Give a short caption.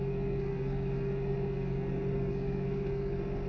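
New Holland tractor's diesel engine running steadily during tillage work, heard from the driver's seat: an even, unchanging drone with a strong steady tone.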